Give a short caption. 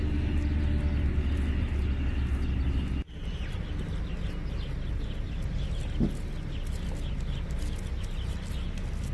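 Outdoor background with a steady low wind rumble on the microphone and faint scattered ticks and rustles.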